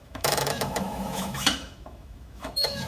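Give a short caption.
Unfired clay pieces knocking and scraping against each other and the wheel head as one is set onto another.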